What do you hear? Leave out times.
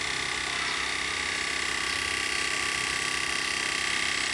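Small electric motor running steadily: a low hum with several steady whining tones.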